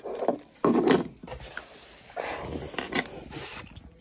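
Handling noises: a few sharp knocks and clatter as a bunch of car keys is picked up from a tabletop, then rubbing and scraping of a cardboard shipping box being handled, with another knock about three seconds in.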